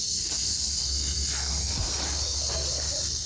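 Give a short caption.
Steady high-pitched drone of insects, with a low rumble underneath.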